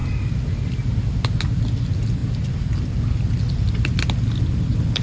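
Small dog eating dry kibble from a ceramic bowl: a few sharp, scattered crunches and clicks of kibble against the bowl, over a steady low hum.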